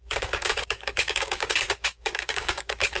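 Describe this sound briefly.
Rapid, dense run of light clicks and taps, with a couple of single clicks first.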